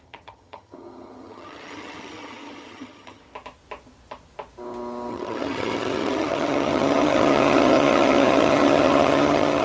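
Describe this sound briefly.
Tefal ActiFry hot-air fryer: a few clicks as the lid is shut.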